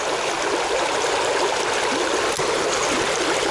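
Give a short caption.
Shallow mountain stream rushing steadily over a stony riffle.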